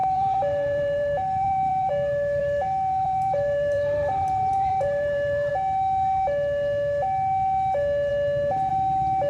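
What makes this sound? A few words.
level crossing alarm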